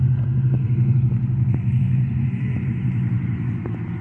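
A motor vehicle's engine running as it passes on the street, a steady low hum that slowly fades as it moves away.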